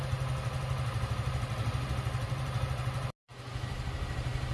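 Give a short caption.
Suzuki Gixxer 150's 155 cc single-cylinder four-stroke engine idling steadily, the sound broken by four very short gaps.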